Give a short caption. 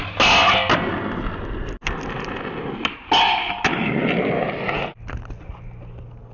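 Skateboard wheels rolling on asphalt.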